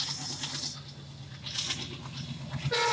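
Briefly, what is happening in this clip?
WDM3A diesel locomotive engine rumbling with a steady pulsing beat as the train runs past at a distance.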